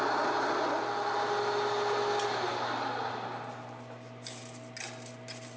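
Milling machine spindle driving a drill bit through a steel tube, a steady motor hum under the noise of the cut. The cutting noise fades over the second half, and a few short sharp metal clicks come near the end.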